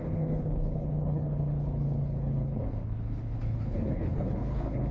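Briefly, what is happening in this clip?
Mercedes-AMG C63 Black Series 6.2-litre V8, heard inside the cabin, pulling through the gears: its note climbs and falls again and again.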